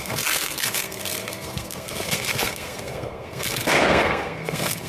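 Dry flowers and leaves rustling and crackling as they are tipped into a compost drum, with one louder rush of material about four seconds in.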